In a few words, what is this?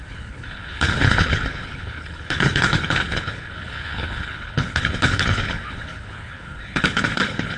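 fireworks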